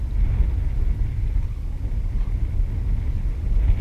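Steady low rumble of wind buffeting an action-camera microphone on an open boat at sea.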